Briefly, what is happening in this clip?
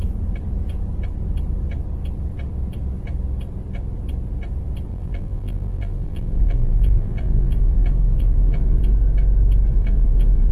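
Car turn-signal indicator ticking steadily inside the cabin while the car waits to pull out, over a low rumble of engine and traffic.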